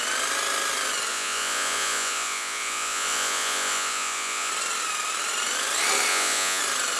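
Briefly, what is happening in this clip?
Small DC hobby motor spinning a propeller on a homemade toy car, cutting in suddenly and running with a high whine whose pitch slowly wavers up and down.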